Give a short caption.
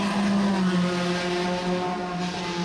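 Two-litre BMW four-cylinder engine of a 1974 Formula 2 racing car running at high revs.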